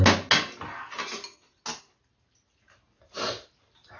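Eating ramen at a table: metal chopsticks and spoons clinking against bowls, with short bursts of noodles being slurped. One sharp click comes about two seconds in.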